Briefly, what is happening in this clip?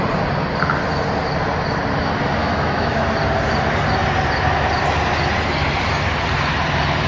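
Distant low rumble, slowly fading.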